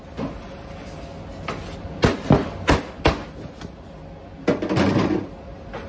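Four sharp knocks about a third of a second apart, then a short, noisy clatter about a second and a half later.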